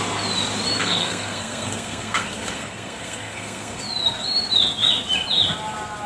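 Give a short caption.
A bird singing faintly in the background.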